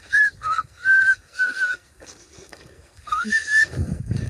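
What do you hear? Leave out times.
A person whistling a wandering tune in short sliding notes.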